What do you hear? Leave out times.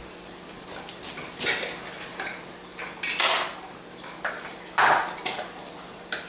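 A knife knocking on a cutting board and kitchen utensils clinking as a red bell pepper is cut up and seeded: irregular knocks and clinks, a few of them louder.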